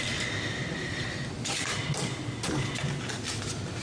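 Light clicks and rustles of craft materials being handled as egg-carton butterflies are threaded onto twine, with a few sharp taps from about one and a half seconds in.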